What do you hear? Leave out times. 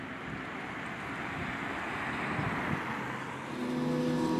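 City road traffic.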